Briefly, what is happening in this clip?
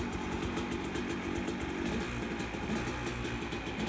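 2003 KTM 250 SX single-cylinder two-stroke engine idling steadily, with fast, even pulsing.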